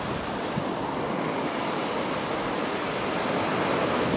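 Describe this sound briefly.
Small waves on a large freshwater lake breaking and washing up onto a sandy shore.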